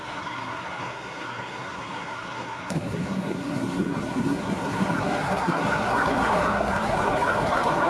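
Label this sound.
siren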